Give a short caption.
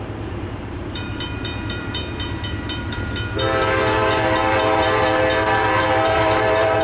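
Norfolk Southern diesel freight locomotive's multi-note air horn sounding several long blasts as the train approaches, over the low rumble of the engine and train.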